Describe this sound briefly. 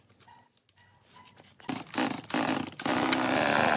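Scattered cracks and snaps of dry, rotten wood and bark being pulled off a tree stump by hand.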